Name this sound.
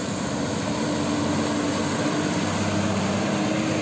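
dump truck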